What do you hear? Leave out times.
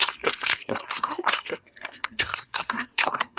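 Close-miked crunching and chewing of golgappa (pani puri) eaten whole: crisp hollow fried puri shells cracking between the teeth with wet chewing of a cheese and corn filling, bite after bite.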